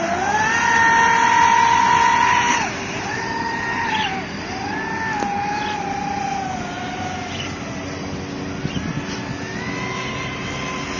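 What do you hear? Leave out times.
Remote-control racing boat's motor running at high revs, its whine rising and falling as the boat speeds up and slows through turns.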